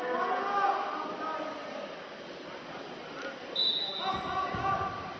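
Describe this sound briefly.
Voices echoing in a gymnasium during a wrestling bout.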